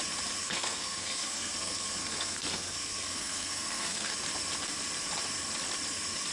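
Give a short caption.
Food sizzling steadily in a frying pan, with a few light clicks of a utensil against the pan.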